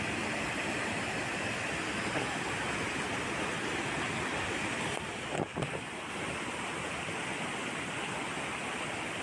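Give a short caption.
Loud, steady rush of a waterfall, white water pouring down over rock into a pool.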